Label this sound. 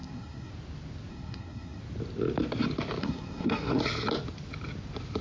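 drinking straw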